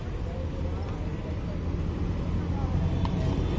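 Busy street ambience: a steady rumble of road traffic with people's voices in the background, and one short sharp click about three seconds in.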